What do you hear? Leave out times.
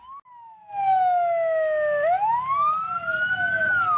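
Police vehicle sirens.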